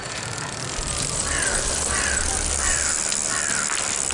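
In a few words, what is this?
door lock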